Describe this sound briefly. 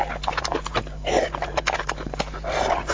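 Close-miked eating sounds: noodles slurped from a paper cup and chewed, with wet mouth clicks and breaths coming in bursts.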